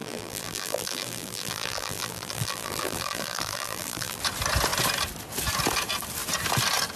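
A large salmon thrashing in a landing net on dry ground, making irregular slaps and rustles of net mesh and dry leaves.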